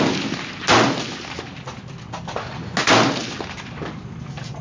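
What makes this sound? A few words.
rifle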